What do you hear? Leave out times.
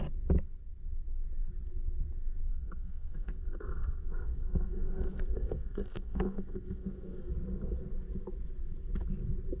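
Muffled low rumble of water heard by a GoPro held underwater inside its waterproof housing, with scattered sharp clicks and knocks.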